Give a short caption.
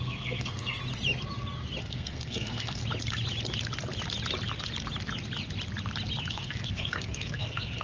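A flock of ducklings peeping, many faint, short, high chirps overlapping without a break.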